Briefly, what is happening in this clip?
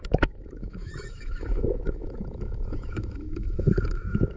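Muffled water noise picked up by a submerged action-camera housing: rushing and gurgling water with frequent sharp clicks and knocks against the housing.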